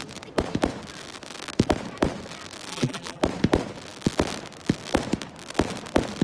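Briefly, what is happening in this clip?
Fireworks display.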